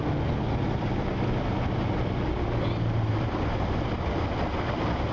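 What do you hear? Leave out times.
Outboard motor pushing a small runabout along at speed: a steady engine drone under a loud, even rush of wind and water.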